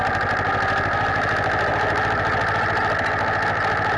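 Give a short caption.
Zetor 25 tractor's two-cylinder diesel engine running steadily while the tractor drives along, loud and close.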